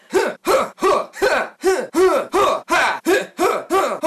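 A man's voice performing a character: a rapid, even string of short vocal bursts, about three a second, each rising and then falling in pitch.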